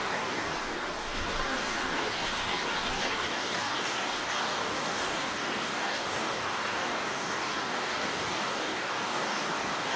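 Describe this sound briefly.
Steady rush of a river flowing, with faint bird chirps.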